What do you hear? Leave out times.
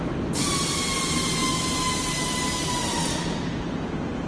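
ZH4100ZD four-cylinder turbocharged diesel engine running steadily with an even low drone, at its 1500 rpm generator speed.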